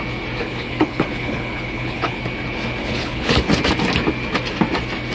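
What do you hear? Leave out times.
A knife slitting packing tape on a cardboard shipping box.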